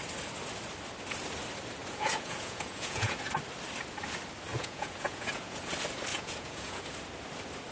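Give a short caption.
Moss-and-grass turf being cut and pulled up from the forest floor with a shovel and by hand: irregular rustling, scraping and crackling of moss, roots and soil, with a few sharper snaps.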